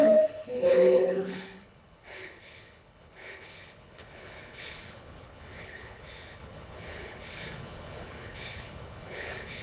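A woman's voice sings two short held notes unaccompanied, then gives way to quieter, rhythmic breathing, a breath roughly every half second to a second.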